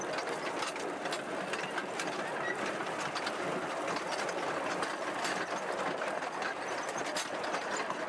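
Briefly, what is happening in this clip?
Running noise of a 15-inch gauge miniature railway train heard from inside a wooden carriage: a steady, dense clatter of the wheels on the track and the wooden body rattling as the train moves along.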